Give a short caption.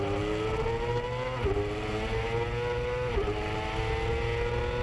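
Yamaha R6 sportbike's inline-four engine under hard riding: its note sags and dips early on as it slows.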